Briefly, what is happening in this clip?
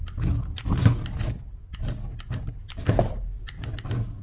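Small battery-powered RC stunt car driving and tumbling on a tabletop: its plastic body and wheels clatter and knock in irregular bursts as its motors run in spurts.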